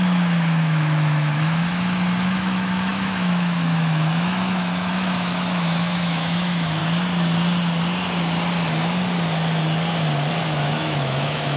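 International Harvester pulling tractor's turbocharged diesel engine running flat out under load as it drags a weight transfer sled, its pitch wavering slightly with small dips and surges. The sound breaks off sharply near the end.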